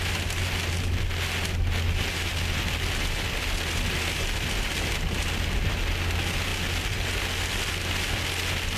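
Heavy rain pelting a car's windshield and roof, heard from inside the moving car as a dense, steady hiss, with a steady low hum underneath.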